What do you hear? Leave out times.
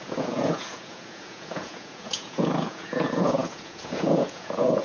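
Two small dogs play-growling at each other while wrestling.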